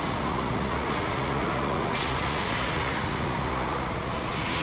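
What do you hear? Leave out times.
Steady din of ice hockey play in an indoor rink: skate blades carving and scraping the ice.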